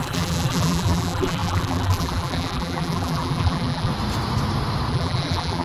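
Steady low background rumble with a faint hum that shifts a little in pitch, and a few faint clicks of handling among trash bags.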